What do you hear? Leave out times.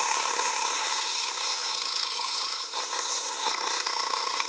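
Scroll saw with a thin, delicate blade running and cutting through a thin metal plate, a steady mechanical buzz.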